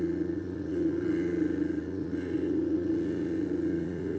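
Lapidary polishing machine running steadily, its motor humming low while a cabochon is pressed against the spinning polishing disc. The level rises and falls a little.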